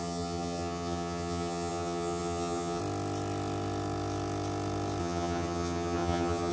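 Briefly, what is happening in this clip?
De'Longhi pump espresso machine's vibration pump buzzing steadily as it pushes water through the portafilter to pull an espresso shot.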